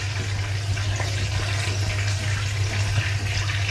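Hot oil sizzling steadily with faint pops as food deep-fries, over a low steady hum.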